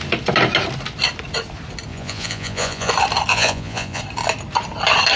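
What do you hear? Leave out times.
Kitchen clatter of dishes and cutlery: a run of sharp clinks and knocks.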